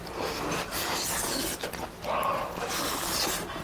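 Close-up eating sounds: a man biting and chewing pieces of grilled flounder, with two longer breathy swells about a second in and again from two and a half seconds in.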